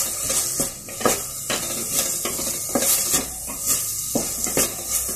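Chopped onions sizzling in hot oil in an unglazed clay pot (mann chatti), stirred with a wooden spatula that scrapes against the pot in repeated strokes over a steady hiss.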